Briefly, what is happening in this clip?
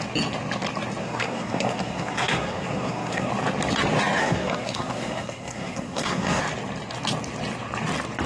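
Ground beef and vegetable stew simmering in a pot.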